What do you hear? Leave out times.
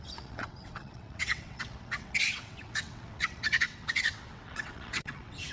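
A macaque screaming: short, shrill squeals in quick succession.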